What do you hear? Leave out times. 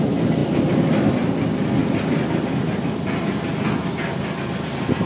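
TCM forklift's engine running steadily while it lifts and tilts a heavy steel sculpture.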